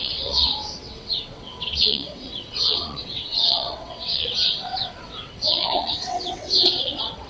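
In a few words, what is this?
bird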